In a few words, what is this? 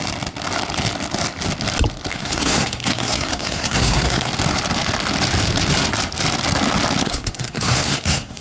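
paper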